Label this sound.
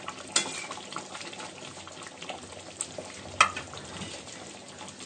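simmering gravy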